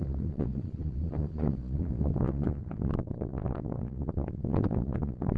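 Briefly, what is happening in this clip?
Wind buffeting the microphone: a loud, gusty rumble that rises and falls throughout.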